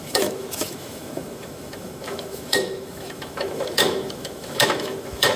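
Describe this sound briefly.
A ratchet on a 22 mm oxygen-sensor socket clicking in irregular strokes as it loosens an oxygen sensor threaded into the exhaust manifold.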